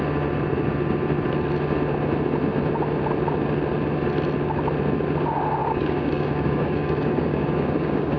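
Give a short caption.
The engine and pusher propeller of a Flycycle Mark 5 microlight running steadily under power in flight, giving a constant drone. Wind rushes past it the whole time.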